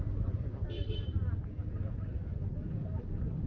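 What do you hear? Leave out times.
Busy street ambience.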